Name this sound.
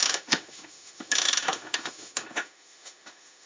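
ratchet wrench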